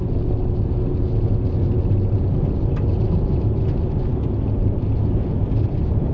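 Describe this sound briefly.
Vehicle driving on a gravel road: a steady low rumble of engine and tyres on gravel.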